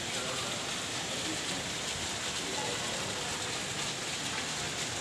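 Heavy monsoon rain falling steadily on lawns and paved courtyards, a dense even hiss that ends abruptly.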